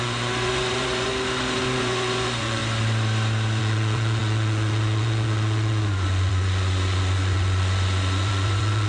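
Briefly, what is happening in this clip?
RC T-28 model plane's motor and propeller heard from on board: a loud, steady drone whose pitch drops and rises several times as the throttle is changed.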